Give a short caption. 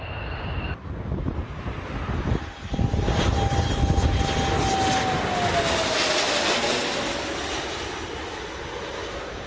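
Dassault Falcon 20 twin-jet engines running: a continuous rushing rumble with a steady whistling whine, broken by edits between clips of the jet climbing out and coming in to land.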